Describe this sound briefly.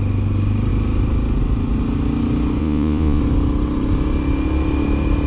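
Motorcycle engine running under way.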